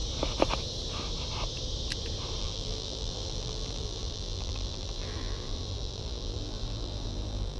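Steady, high-pitched insect chorus, with a couple of sharp handling clicks about half a second in.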